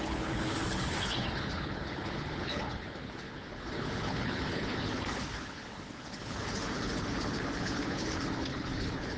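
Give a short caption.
Engine and road noise heard inside a moving bus, a steady drone that rises and falls with the engine.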